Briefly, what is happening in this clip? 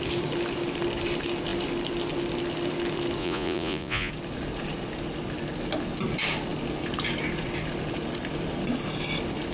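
Tomato sauce simmering and sizzling in a frying pan, stirred now and then with a silicone spatula.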